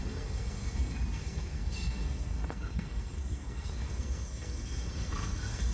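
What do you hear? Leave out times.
Open-top freight cars of a CSX train being shoved backward, rolling slowly with a steady low rumble of wheels on rail.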